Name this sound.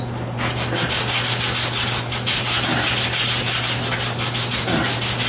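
emery cloth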